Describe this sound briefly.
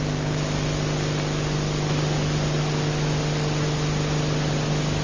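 Steady hiss with a low electrical hum and no programme sound: the background noise of an old analogue videotape transfer.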